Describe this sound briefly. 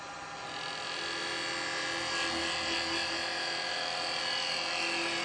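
Wood lathe running with a steady motor hum while a carbide turning tool cuts a small bowl blank in several passes, with a rasping hiss during each cut.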